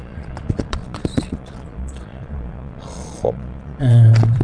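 Scattered keystrokes on a computer keyboard as a line of code is typed. A short, low hummed 'mm' from a person's voice, the loudest sound, comes about three and a half seconds in.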